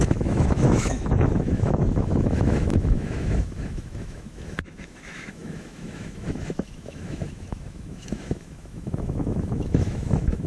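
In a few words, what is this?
wind noise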